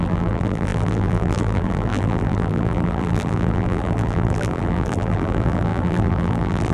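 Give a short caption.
Harbour tug's diesel engines running at low speed: a steady low drone with a few humming tones that swell and fade slowly, with wind on the microphone.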